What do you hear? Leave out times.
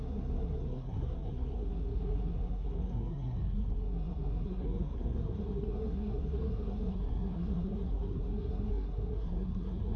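Agusta AW119 helicopter's single Pratt & Whitney PT6B turboshaft engine running steadily at low power on the ground, a constant whine over a low rumble, heard from inside the cockpit.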